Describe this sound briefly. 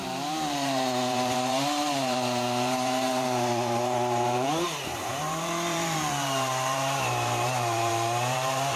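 Stihl MS 460 two-stroke chainsaw cutting into a thick jackfruit tree trunk.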